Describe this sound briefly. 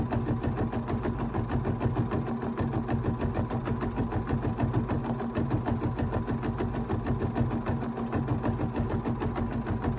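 Bernina 790 sewing and embroidery machine stitching out an embroidery design: a steady, rapid run of needle strokes over the motor's even hum.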